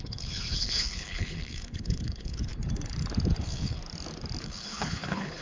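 Wind rumbling on the microphone, with scattered knocks and handling noise while a hooked bass is fought up to a small boat.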